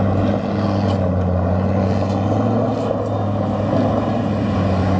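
Truck engine held at steady revs while doing donuts, its tyres spinning and tearing through loose dirt in a continuous rushing noise.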